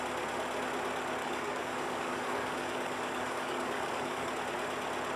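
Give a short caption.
1948 Ford 8N tractor's four-cylinder flathead engine running steadily after a cold start.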